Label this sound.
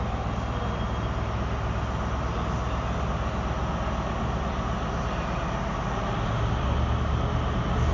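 train engine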